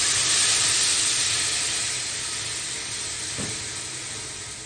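White wine poured into a hot saucepan of frying seafood, hissing and sizzling hard as it hits the hot pan, then slowly dying down to a gentler sizzle.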